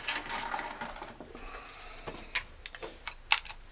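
Handling noise: light rustling and scattered small clicks, with a few sharper clicks in the second half, as the camera is picked up and turned around.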